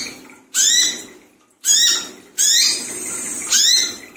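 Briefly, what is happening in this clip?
Brown-throated sunbird (kolibri kelapa) calling.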